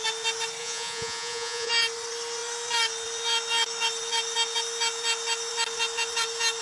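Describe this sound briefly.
Hand-held electric stone-engraving tool cutting lines into polished black granite: a steady motor whine, broken by runs of rapid, rhythmic rattling pulses as the bit bites into the stone.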